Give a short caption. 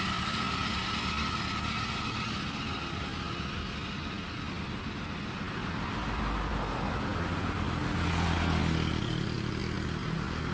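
Street traffic passing close by: motorbikes and cars going by one after another.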